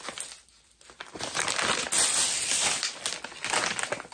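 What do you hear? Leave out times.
Plastic snack pouches crinkling as they are handled, in three stretches with two short pauses.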